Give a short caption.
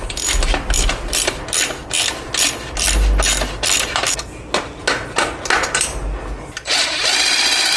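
Hand ratchet wrench clicking in quick strokes on a bolt.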